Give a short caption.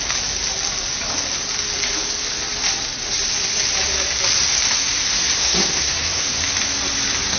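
Meats and buns sizzling steadily on a hot flat-top griddle, with a metal spatula scraping and clicking against the plate now and then.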